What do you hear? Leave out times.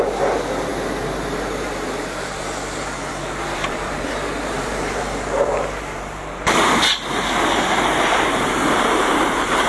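Self-service car-wash pressure-washer lance spraying water onto a bicycle.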